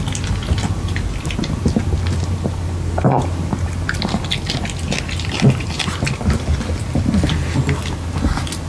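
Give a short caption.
A pet chewing a crunchy treat: irregular small crisp crunches and chewing.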